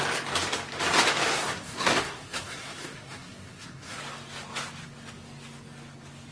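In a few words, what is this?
paper napkin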